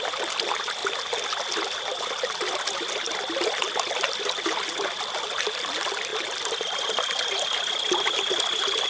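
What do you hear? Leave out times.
Shallow river water trickling and babbling steadily, with a constant high-pitched whine running through it that shifts slightly in pitch a few times.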